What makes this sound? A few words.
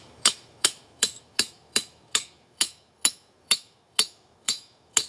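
hammer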